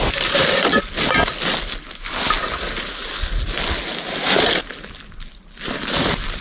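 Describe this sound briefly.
Plastic trash bag rustling and crinkling as litter is picked up and dropped into it, with irregular handling clicks and knocks.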